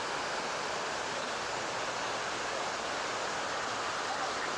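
Steady, even rushing outdoor background noise with no distinct events, recorded on an external boom mic.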